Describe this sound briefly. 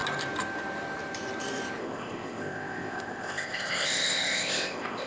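Metal cover panel on an instrument housing being worked loose by hand: scattered light clicks and taps.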